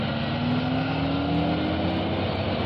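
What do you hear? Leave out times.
Engines of several classic racing cars running hard as the cars pass one after another, their notes rising again and again as they accelerate through the gears.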